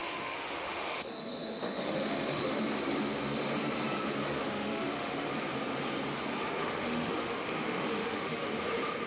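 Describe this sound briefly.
Hamburg U-Bahn type DT5 train pulling away in an underground station. Its IGBT inverter-fed traction motors whine in tones that rise as it gathers speed, over wheel and rail noise.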